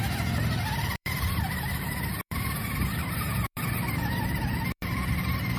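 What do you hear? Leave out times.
Electric motor and gearbox whine of an Axial SCX10 II RC crawler driving over a rocky trail.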